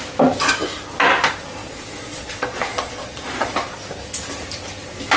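Metal palette knife clinking and scraping against a stainless-steel saucepan as the last of the vanilla cream is scraped out: a few sharp clinks, the loudest about half a second in, with lighter scrapes between.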